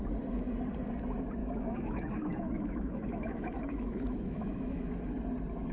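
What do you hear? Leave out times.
Muffled underwater ambience: a steady deep rumble and gurgle with wavering low tones, as heard through a submerged microphone.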